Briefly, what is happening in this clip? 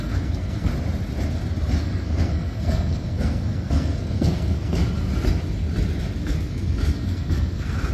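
Freight cars of a Norfolk Southern manifest train (tank cars, covered hoppers, an autorack) rolling past.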